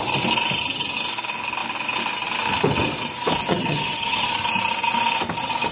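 Manual chain hoist worked by hand, its chain rattling through the block and its ratchet clicking steadily as it lifts a speaker cabinet.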